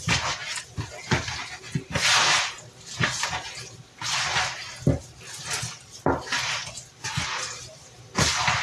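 Gloved hand mixing seasoned raw chicken drumsticks in a bowl: wet squishing and rustling, with pieces knocking against the bowl about once a second.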